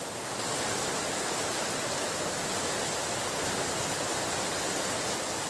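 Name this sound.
rain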